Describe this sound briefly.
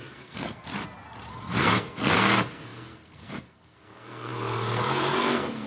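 Monster truck engine revving hard in short bursts, its pitch rising and falling.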